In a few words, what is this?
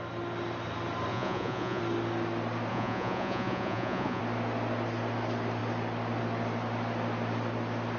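hum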